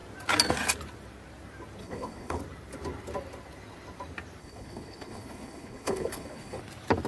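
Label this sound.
swan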